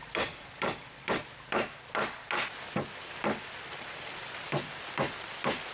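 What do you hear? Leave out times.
Hammer driving nails into wooden planks.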